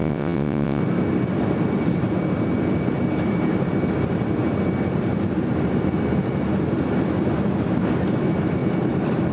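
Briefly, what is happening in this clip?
Cabin noise inside a Boeing 767-400ER as it taxis: a steady rumble from the jet engines and airframe, with a faint high whine held at one pitch.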